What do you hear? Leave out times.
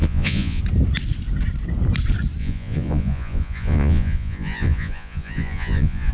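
A flock of wild geese honking overhead, with wind buffeting the microphone.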